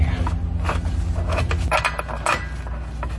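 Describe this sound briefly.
A few separate sharp metallic clinks as E14 bolts are fitted by hand into a driveshaft flex disc (guibo) and flange, heard over a steady low hum.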